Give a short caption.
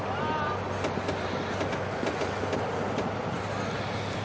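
A horse's hoofbeats on sand arena footing as it canters and jumps a course, over a steady background noise with faint voices.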